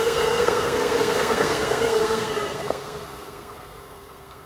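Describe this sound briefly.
Amtrak Northeast Regional passenger cars rolling past on the rails, a steady ringing tone over the rumble of the wheels.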